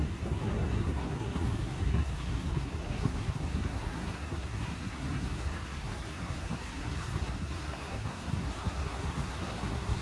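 Coota Copter Trident 5000 fishing drone running its rotors as it flies overhead and comes in to land, under steady wind buffeting on the microphone.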